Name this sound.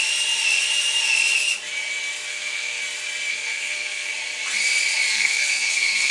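model crane motor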